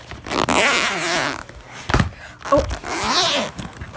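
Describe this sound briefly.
Zipper of a DVD carrying case being pulled open in long scraping strokes.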